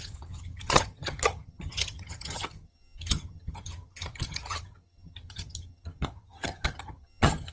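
Plastic shrink wrap crinkling as it is torn off a cardboard booster box, then the box being opened and foil booster packs handled and set down in stacks, a run of irregular crackles and clicks.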